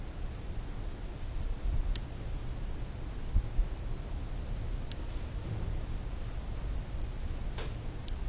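A steady low rumbling noise with several small, sharp, high-pitched clinks over it, the clearest three about three seconds apart.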